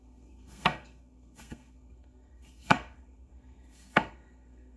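Kitchen knife slicing strawberries on a wooden cutting board: three sharp knocks of the blade hitting the board, a second or two apart, with a fainter tap between the first two.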